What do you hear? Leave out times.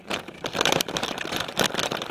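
Specialized Stumpjumper mountain bike riding fast over dirt singletrack strewn with dry leaves: tyres crunching and the bike clattering and rattling over bumps, heard from a camera mounted on the frame.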